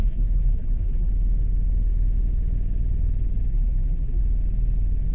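Helicopter cabin noise in flight: the rotor and engine make a steady, loud rumble, heaviest in the low end.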